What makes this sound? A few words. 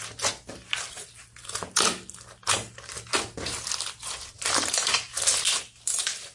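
slime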